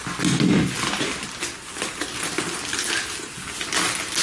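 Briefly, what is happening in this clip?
Plastic freezer bag crinkling and rustling as it is cut along its edge and pulled open around a stack of comic books.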